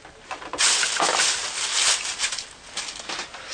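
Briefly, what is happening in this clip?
Handling noises on and around a desk.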